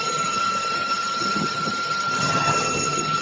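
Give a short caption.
Handheld electric die grinder with a rotary carving burr working into hardwood.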